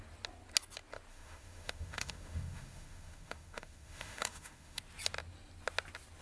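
Hitachi G-Select rope-driven elevator car travelling down one floor: a steady low hum from the moving car, with scattered light clicks and ticks over it.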